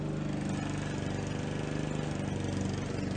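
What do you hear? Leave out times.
Honda HRR216 self-propelled rotary lawn mower with its single-cylinder gas engine running steadily while it cuts grass. The engine note and level swell and ease slightly as the mower is pushed back and forth across the lawn.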